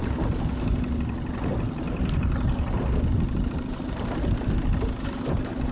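Outboard motor of a small aluminium fishing boat idling with a steady hum, under uneven low rumbling.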